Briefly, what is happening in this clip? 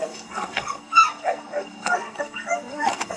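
Two-week-old collie puppies whimpering and squeaking as they nurse: many short, high cries scattered one after another.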